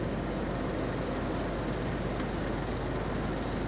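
Steady low rumble and hum of a ro-ro passenger ferry's engines and machinery, heard from on board as it gets under way, with no change in level.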